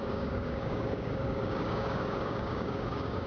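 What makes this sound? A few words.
motorcycle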